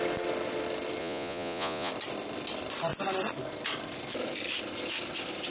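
Stick-welding arc crackling in short, irregular bursts as tack welds are laid on a stainless-steel square-tube frame.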